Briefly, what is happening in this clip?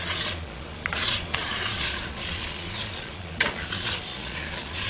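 Steel spatula stirring a thin tomato-based soup in a stainless steel pot, scraping along the pot's bottom and sides in several short strokes.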